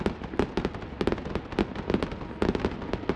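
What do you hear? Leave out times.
New Year's Eve fireworks display.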